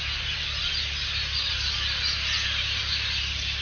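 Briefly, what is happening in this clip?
A dense chorus of many birds chirping and calling at once in bamboo, a steady unbroken din of overlapping high calls.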